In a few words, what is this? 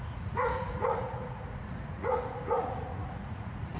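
dog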